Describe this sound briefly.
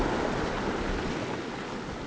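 Sea wave breaking against rocks and washing up over a pebble beach.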